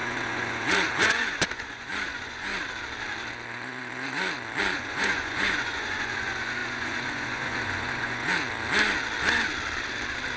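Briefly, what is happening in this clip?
Small two-stroke nitro (glow-fuel) engine of an RC car running close to the onboard camera, buzzing steadily and revving in repeated brief surges as the car drives.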